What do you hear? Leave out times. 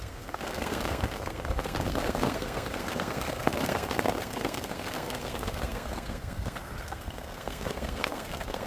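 Steady rain falling, with low rolls of thunder that swell and fade.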